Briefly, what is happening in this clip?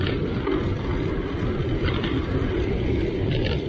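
Bicycle rolling over rough, patched asphalt: a steady low rumble of tyre noise, broken by scattered clicks and rattles from the bike over the bumps.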